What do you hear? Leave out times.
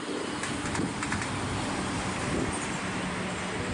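Boeing 787 airliner's Rolls-Royce Trent 1000 turbofan engines at takeoff power: a loud, steady rush of jet noise with a held droning tone and an uneven low rumble as the aircraft rolls and climbs away.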